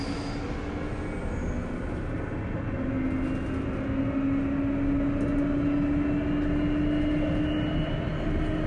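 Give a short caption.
Sotetsu 8000 series train's Hitachi GTO-VVVF inverter and traction motors whining under a steady rumble of wheels on rail, heard from inside the car.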